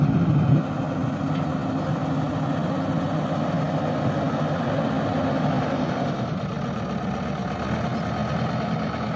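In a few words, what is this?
backhoe loader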